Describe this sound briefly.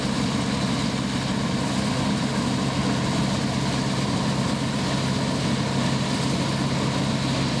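Massey Ferguson 640 combine harvester running steadily while cutting wheat: a constant engine drone with its harvesting machinery working, unchanging in level.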